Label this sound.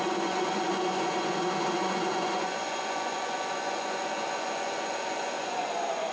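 milling machine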